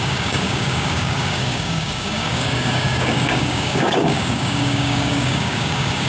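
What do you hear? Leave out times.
Kobelco SK220 excavator's diesel engine running steadily while the machine moves.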